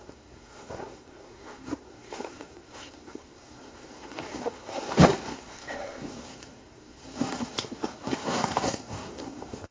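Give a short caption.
Footsteps and rustling of a person climbing down a tree trunk and walking through dry undergrowth, with scattered snaps and scrapes of twigs.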